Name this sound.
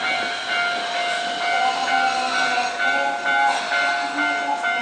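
crossing bell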